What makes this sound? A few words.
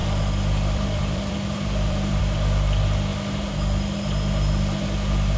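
washing machine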